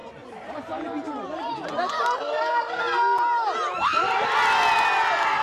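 Crowd of spectators at a soccer match shouting as an attack builds, then erupting into loud cheering about three and a half seconds in as a goal is scored.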